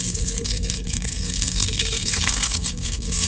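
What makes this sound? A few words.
plastic wrap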